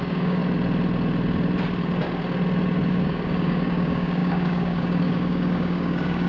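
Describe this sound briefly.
John Deere loader tractor's diesel engine running.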